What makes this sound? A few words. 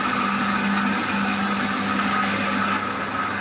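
water pump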